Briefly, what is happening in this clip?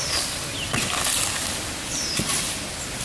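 A machete blade chopping and digging into soil.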